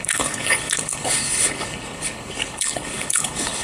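Close-miked chewing of a toasted grilled cheese sandwich: a person's mouth working the food, with several sharp, crisp crunches and clicks, the loudest about a second in and twice near the end.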